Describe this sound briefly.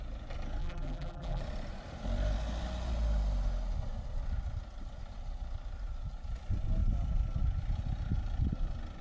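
Mahindra Thar 4x4 engine running at a steady idle.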